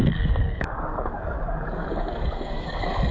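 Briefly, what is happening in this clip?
Muffled underwater sound from a camera held below the surface while snorkelling: a constant low rumble of moving water with swirling and bubbling, and a few sharp clicks.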